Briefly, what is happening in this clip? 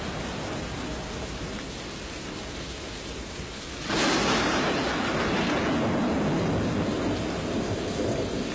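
Storm noise.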